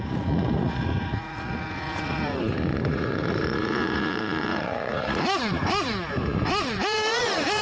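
Samurai RM .21 nitro engine in a Losi 8ight-T truck. It runs high and steady, drops back to a low idle about two and a half seconds in, then is blipped through a string of quick throttle revs, about two a second, from about five and a half seconds.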